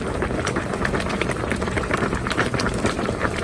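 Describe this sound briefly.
Pot of spicy pork bone soup boiling.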